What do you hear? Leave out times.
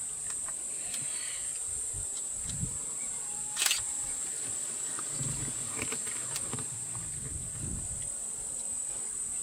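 A steady, high-pitched drone of insects in hot bush.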